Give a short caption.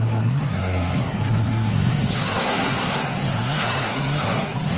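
BigFoot monster truck's engine revving hard again and again, its pitch rising and falling with each blip of the throttle while the truck maneuvers.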